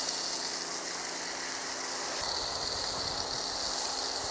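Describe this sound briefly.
Pressure washer running, its motor and pump humming steadily under the hiss of a foam cannon spraying thick foam. The spray's hiss shifts in strength a few times.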